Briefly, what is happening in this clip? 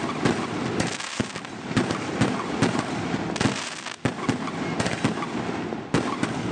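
Fireworks display: a rapid, continuous series of bangs and crackles from bursting aerial shells.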